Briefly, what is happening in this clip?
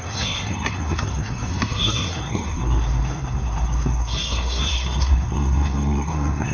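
A steady high chirring of insects, with faint scuffs and taps of sneakers stepping on a concrete patio. An intermittent low rumble comes and goes underneath.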